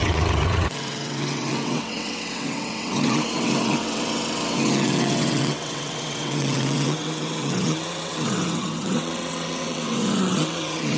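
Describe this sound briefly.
Diesel farm tractor engine running close by under load.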